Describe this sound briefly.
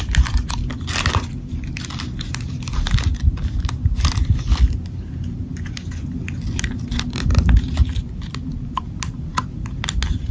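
Hands handling a small plastic action camera and its packaging: scattered clicks and taps, rustling and crinkling plastic, and several low thumps.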